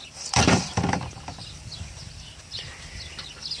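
A rock (an agate) dropped into a cut-off plastic milk jug of water and muriatic acid, landing with one sharp knock about half a second in.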